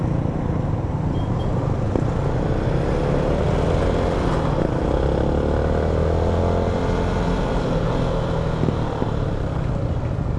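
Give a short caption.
Yamaha scooter's engine running under way with road and wind noise, its note rising and falling with the throttle.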